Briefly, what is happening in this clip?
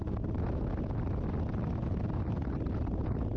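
Polaris personal watercraft running at speed over choppy water: a steady engine drone whose pitch wavers as the craft rides the chop, under heavy wind buffeting on the microphone.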